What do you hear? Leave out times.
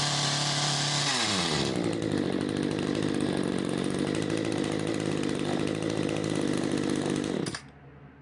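Echo HC2020 hedge trimmer's two-stroke engine revved up from idle and held at high speed.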